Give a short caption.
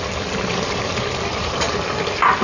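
Cabbage and fish-head curry simmering and sizzling in a black iron kadai.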